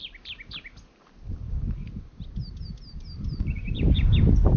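Small birds calling with short, falling chirps, including a quick run of about six high notes around three seconds in. A low rumbling noise on the microphone builds from about three and a half seconds in and is the loudest sound near the end.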